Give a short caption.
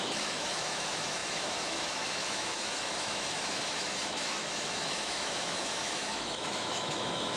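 PET-bottle tea beverage filling and capping machine running: a steady, dense mechanical noise with a faint steady tone running through it.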